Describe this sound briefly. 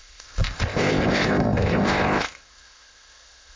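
A person jumping into a waterfall pool.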